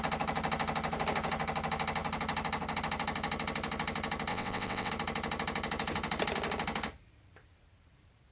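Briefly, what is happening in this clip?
Bosch Tassimo Vivy 2 pod coffee machine running its brew cycle on an espresso T-disc.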